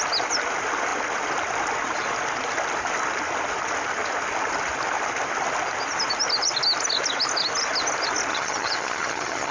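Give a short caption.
Painted bunting singing.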